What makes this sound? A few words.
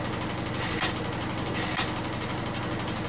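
click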